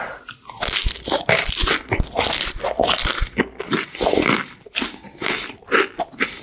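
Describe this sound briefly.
Biting into a chocolate-coated wafer cone close to the microphone.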